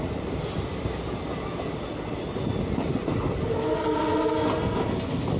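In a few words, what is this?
train horn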